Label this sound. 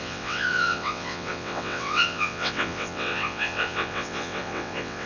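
animal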